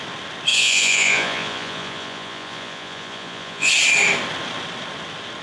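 Two sharp hissed exhales, a 'shh' breathed out through the mouth, about half a second in and again about three seconds later, each lasting under a second: breathing out on the effort of each leg lift.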